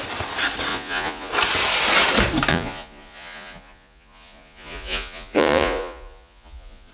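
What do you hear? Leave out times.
Cardboard packaging handled.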